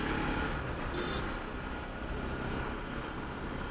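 Steady road and traffic noise heard from a moving motorcycle, with a low rumble of wind on the microphone.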